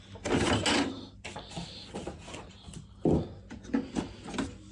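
Clicks and knocks from handling an HP Ink Tank 319 inkjet printer's plastic body as it is switched off, with one sharp knock a little after three seconds in, over a faint steady hum.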